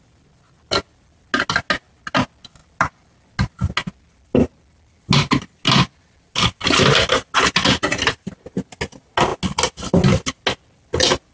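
Irregular clicks, taps and rattles of a CD-ROM drive's plastic and sheet-metal casing being handled and pried apart, busiest in a short run of rattling around the middle.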